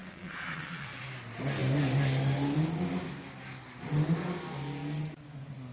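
Rally car engine revving hard as the car passes close by on a town stage, its note rising and falling through the revs; loudest about two seconds in, with another sharp burst of revs just after four seconds, then fading away.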